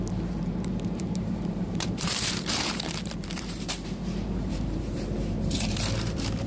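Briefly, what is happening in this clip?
Supermarket interior ambience: a steady low hum, like store refrigeration or ventilation, with intermittent rustling and clattering handling noises. These include a couple of sharp clicks and several longer stretches of rustling.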